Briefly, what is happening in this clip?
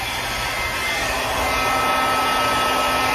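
Handheld blow dryer running continuously, blowing air over wet acrylic paint to push it across the canvas. It holds a steady low hum under the rush of air, and its level swells and dips slightly as it is moved about.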